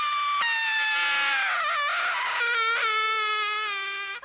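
A long, high-pitched scream that wavers in pitch, dips briefly about two seconds in, and turns shaky and trembling in its second half before breaking off.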